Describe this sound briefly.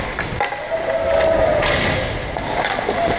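Hockey skate blades scraping and carving on rink ice, with scattered sharp clacks of sticks and puck.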